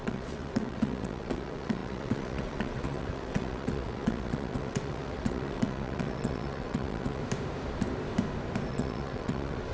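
A series of sharp, irregular taps and clicks, about two or three a second, over a steady background noise.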